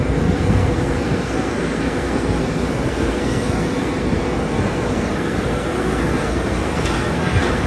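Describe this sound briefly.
Embraer 195 jet airliner's turbofans heard from afar as it taxis: a steady rush with a held hum, under gusts of wind on the microphone.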